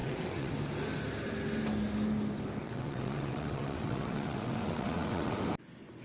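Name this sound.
truck engine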